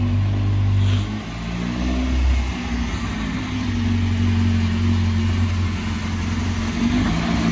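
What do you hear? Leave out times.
Mk1 Ford Escort engine and exhaust driving slowly past at close range.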